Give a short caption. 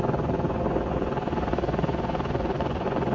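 Search-and-rescue helicopter hovering overhead, its rotor and engine running at a steady, even level throughout.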